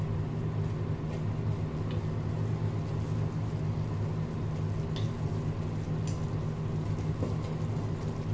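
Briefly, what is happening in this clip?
A pot of taro leaves in coconut milk simmering steadily, bubbling over a constant low hum. A wooden spatula stirs the leaves, with a few light clicks.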